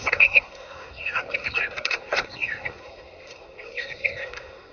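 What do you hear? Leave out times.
Young white chicken giving short, scattered clucks and cheeps while it squirms under a handler's hands in a wooden weighing box, with a few sharp knocks from its scrabbling against the box.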